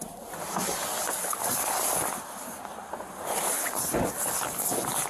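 Police officer getting out of a patrol car with a body-worn camera: clothing rustling against the camera microphone, scattered clicks and knocks, and the door thumping shut about four seconds in.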